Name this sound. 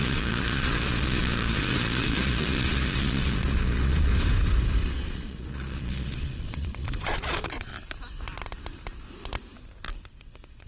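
skiing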